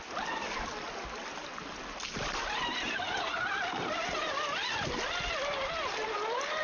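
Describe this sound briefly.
Water splashing and churning as an RC crawler truck drives through a shallow rocky creek.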